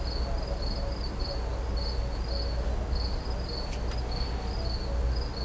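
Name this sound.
cricket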